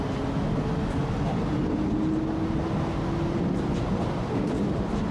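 An X'trapolis 100 electric multiple unit running along the line, heard from inside the carriage: a steady rumble of wheels on rail, with a faint motor whine that rises slightly in pitch about midway through.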